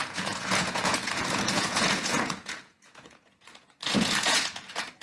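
Crinkling of a small blind-bag figure wrapper handled and torn open by hand: continuous crinkling for almost three seconds, then a short burst of it about four seconds in.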